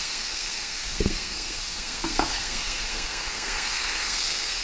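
Buckwheat galette batter sizzling steadily on a hot oiled pan, with a few light knocks of a utensil about a second in and again around two seconds in.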